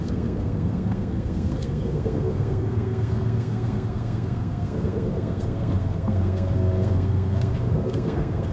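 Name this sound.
drone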